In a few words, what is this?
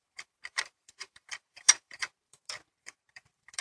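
socket wrench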